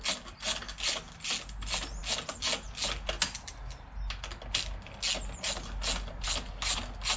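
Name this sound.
socket ratchet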